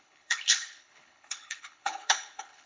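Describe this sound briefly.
A metal utensil tapping and scraping against a stainless steel frying pan in several sharp, ringing clinks, as crushed garlic is knocked off into the pan.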